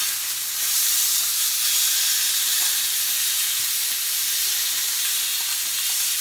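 Seared beef roast sizzling steadily in a hot Instant Pot's inner pot, an even hiss with no breaks.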